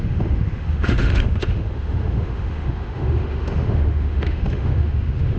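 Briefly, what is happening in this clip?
Wind buffeting a bicycle-mounted camera's microphone while riding, over a low rumble of tyres on concrete road.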